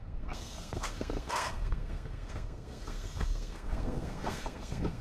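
Sleeping mat being rolled up by hand on a tent floor: fabric and foam rustling with creaks and soft knocks that come in bursts.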